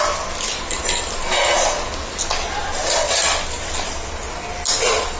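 Chicken chow mein noodles being slurped and chewed in several short bursts, with a few sharp clicks of forks against ceramic plates.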